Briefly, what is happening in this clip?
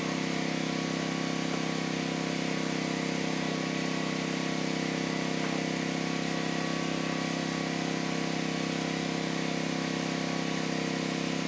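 A small engine running at a steady speed, with an even drone that does not change.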